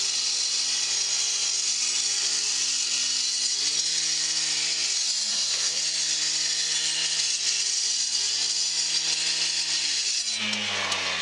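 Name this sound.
cut-off saw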